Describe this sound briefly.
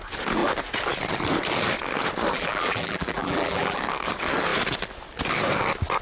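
Crampon-fitted mountaineering boots crunching and scraping step by step in snow.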